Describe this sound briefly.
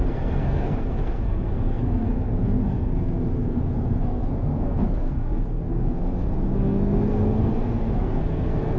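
Mazda MX-5's four-cylinder engine at speed, heard from inside the cabin with wind and road noise.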